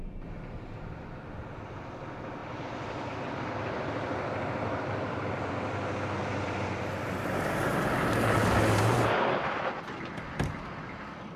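Pickup truck driving up a dirt road, growing louder to a peak about eight and a half seconds in, then stopping suddenly about nine and a half seconds in. A few sharp clicks and knocks follow near the end as its doors open.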